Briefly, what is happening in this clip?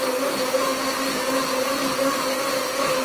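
Countertop blender running continuously, blending a thick mix of strawberries, milk and sugar into a smoothie.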